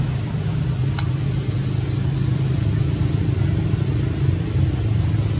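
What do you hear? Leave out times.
Steady low engine hum of a running motor vehicle.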